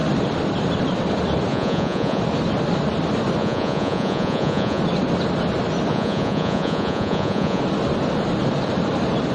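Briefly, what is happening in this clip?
Waterfall: water cascading over rock and splashing below, a steady rush with no break.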